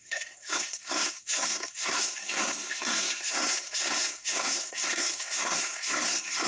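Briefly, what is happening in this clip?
Crisp fried potato chips rustling and crunching as they are tossed in a large metal pot to coat them with chili powder and salt.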